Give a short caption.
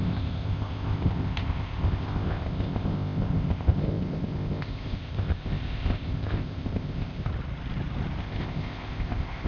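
Steady wind rush buffeting the microphone on a moving motorcycle, with the ride's rumble underneath.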